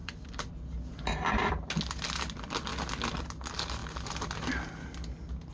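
Thin clear plastic bag crinkling and rustling as it is slit with a knife and torn open, a quick run of small crackles with a louder rustle just under one and a half seconds in.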